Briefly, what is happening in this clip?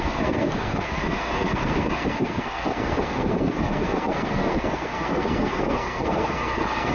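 Motorbike riding along, its engine running steadily under rough, gusty wind noise on the microphone.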